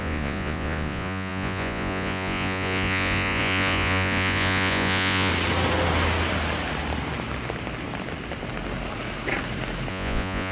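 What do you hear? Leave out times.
Steady rain falling. Two vehicles pass on the wet road, each one's tyre hiss and rumble swelling and fading.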